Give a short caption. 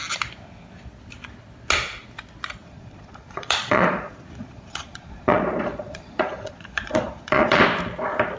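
Irregular sharp plastic clicks and knocks from a small handheld battery-powered bag heat sealer being handled as two AA batteries are fitted into its casing.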